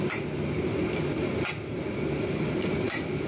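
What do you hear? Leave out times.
Chicken pieces sizzling in oil in a pan while a steel spoon presses and breaks them apart.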